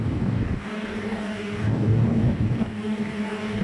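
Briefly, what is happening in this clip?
Multirotor drone's motors and propellers humming steadily, with wind noise on the microphone.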